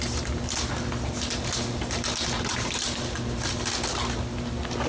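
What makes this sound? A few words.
sneakers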